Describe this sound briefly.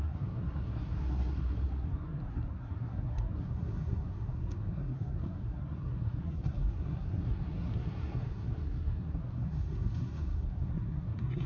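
Steady low road and engine rumble heard inside the cabin of a moving car.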